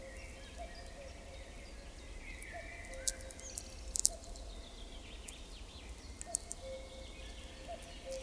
recorded with omni mics and electromagnetic antenna. cuckoo and sferics.